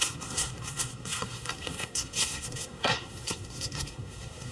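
Pokémon trading cards handled in the hand, sliding and flicking one behind another in faint quick ticks, with two sharper card snaps about three and three and a half seconds in.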